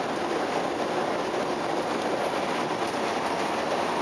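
Kyoto Municipal Subway 10 series car, converted to Mitsubishi IGBT-VVVF inverter control, running at speed, heard from inside the car. A steady rumble of wheels on rail, with no motor whine standing out from the very quiet inverter drive.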